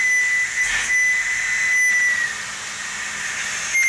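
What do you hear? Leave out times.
CNC thread mill cutting a 12-pitch thread into a bore in an acrylic block.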